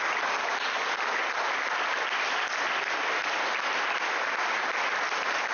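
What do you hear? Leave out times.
Audience applauding steadily, a dense, continuous clapping that does not let up.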